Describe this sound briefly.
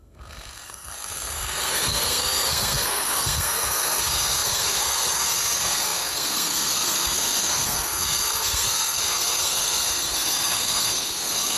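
Handheld rotary tool spinning a small wire cup brush against the brass body of a coffee grinder, a steady scratchy hiss.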